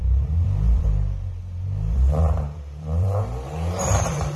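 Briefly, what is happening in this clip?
Turbocharged 2.0-litre four-cylinder of a 2015 Kia Optima 2.0T, running a LAP3 tune with full bolt-ons, idling steadily through its exhaust.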